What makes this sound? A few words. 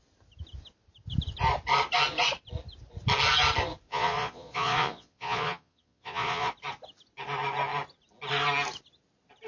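poultry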